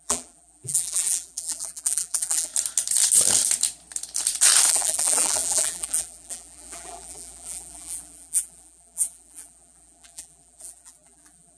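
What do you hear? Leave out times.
Trading-card booster pack wrappers being torn open and crinkled, in two bouts.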